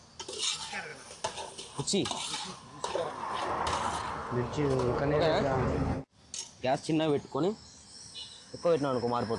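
A long steel ladle clinking and scraping against an aluminium cooking pot as chopped ridge gourd is stirred, with scattered clicks and knocks of metal on metal. A longer stretch of stirring noise comes in the middle, and short bits of a man's voice come near the start and near the end.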